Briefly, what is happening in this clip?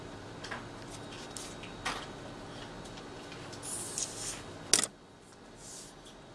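Drawing paper being handled and shifted on a drawing table.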